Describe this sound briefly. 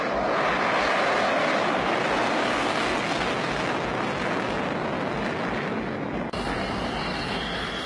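F-16 fighter jet's turbofan engine running.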